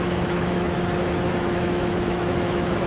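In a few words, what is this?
machine hum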